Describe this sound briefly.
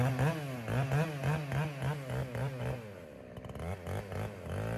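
Chainsaw cutting through a poplar trunk during felling.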